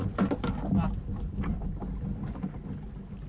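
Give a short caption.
A small boat's engine running with a steady low hum.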